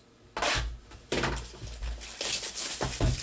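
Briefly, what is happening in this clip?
Cardboard trading-card box being handled on a desk: a run of short rustles and scrapes.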